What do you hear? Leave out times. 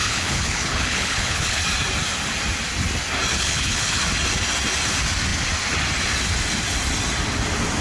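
LMS Black 5 steam locomotive 45212 hissing steam loudly. The hiss surges suddenly several times and eases off between surges.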